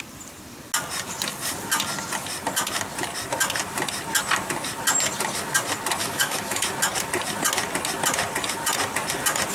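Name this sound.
water pump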